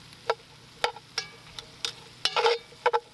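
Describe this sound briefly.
Metal tongs scraping and clicking against a cast iron Dutch oven as sliced onions are stirred and sizzle in hot bacon grease and sausage fat.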